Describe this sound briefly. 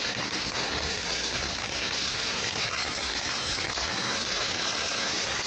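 Steady rain falling on a wet tiled courtyard and puddles: a dense, even hiss full of small drop ticks and splashes.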